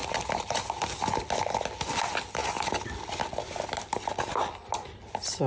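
A mixing stick stirring and scraping thick colour paste around a clear plastic cup, with irregular small ticks and scrapes against the plastic.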